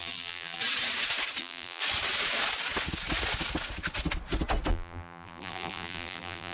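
Aluminium foil crinkling and crackling as it is folded and crimped by hand into a packet, with a quieter moment about two-thirds through.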